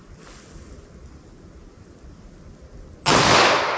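A single .45 ACP +P pistol shot (230-grain hollow point) about three seconds in, a sharp report followed by an echo that fades away.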